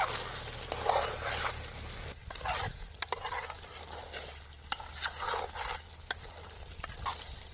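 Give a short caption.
A metal ladle stirring and scraping chicken and brinjal as they fry in a large metal pot, with sizzling.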